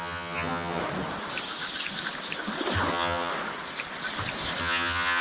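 Waves washing on the shore and wind on the microphone, a steady rush that swells about two and a half seconds in and again near the end, with a few faint small ticks.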